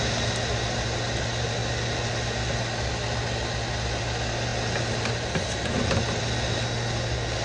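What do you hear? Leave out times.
Heat gun blowing a steady hiss of hot air with a steady high whine, softening the BGA glue around a laptop graphics chip. A few faint ticks as a metal pick scrapes at the softened glue.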